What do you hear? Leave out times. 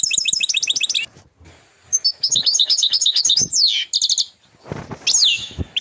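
Agate canary singing: long phrases of fast trills and rolling repeated high notes, broken by short pauses.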